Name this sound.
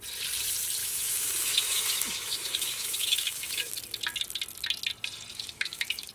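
deep frying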